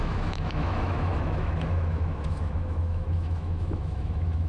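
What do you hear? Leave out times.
Fishing charter boat's engine running with a steady low rumble, with a few light clicks over it.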